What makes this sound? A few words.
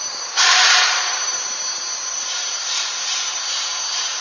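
machine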